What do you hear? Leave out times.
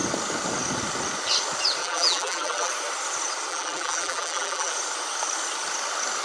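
Steady high-pitched drone of insects.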